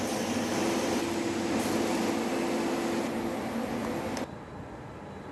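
Steady, loud mechanical running noise with a low hum, which drops and turns duller about four seconds in.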